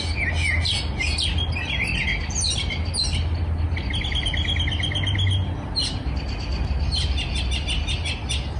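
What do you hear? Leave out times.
Several small songbirds chirping and singing at once: overlapping short calls, whistles and quick trills, with a steady low rumble underneath.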